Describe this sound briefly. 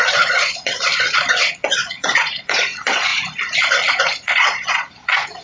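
Steel ladle stirring and scraping a wet onion-and-tomato sauce around a metal kadai, with irregular clinks of metal on metal.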